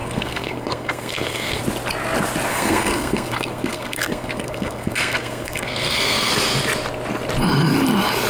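Soft crackles and small clicks of a shrimp burger handled close to the microphone, then a louder bite into it near the end.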